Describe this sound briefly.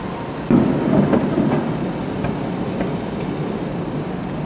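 Aerial firework shells bursting in the distance.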